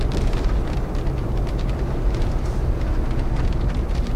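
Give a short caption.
Car being driven, heard from inside: engine hum and road noise, with many scattered light ticks.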